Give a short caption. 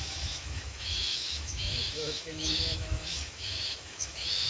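Long-tailed shrike (cendet) calling in the wild.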